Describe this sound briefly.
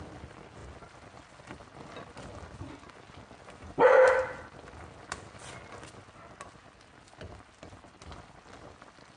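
Ramen noodles simmering in broth in a glass pan, a faint steady bubbling hiss, while chopsticks stir the noodles and knock a few times against the glass.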